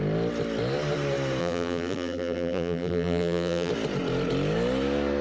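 Motorcycle engine pulling away under load, its pitch rising and falling several times as the rider opens and eases the throttle.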